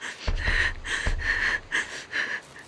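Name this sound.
breathing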